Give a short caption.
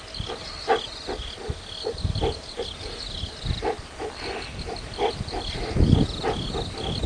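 Yinghao Railway C2 narrow-gauge 0-8-0 steam locomotive working hard up a steep gradient with a train of empty wagons: slow, evenly spaced exhaust beats growing steadily louder as it approaches.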